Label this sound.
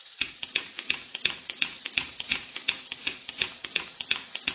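ticking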